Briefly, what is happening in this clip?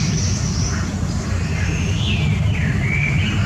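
Common nightingale singing, a continuous run of varied phrases.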